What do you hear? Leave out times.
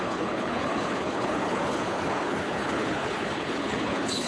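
Railroad tank cars of an ethanol train rolling past close by: a steady, loud rumble of steel wheels on rail with clickety-clack over the rail joints.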